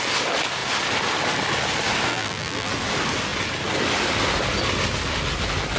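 Dry soil pouring in a steady rushing stream from a plastic sack onto a bed of chopped banana stems. It follows a few crackles of rubber boots trampling the dry stem pieces at the start.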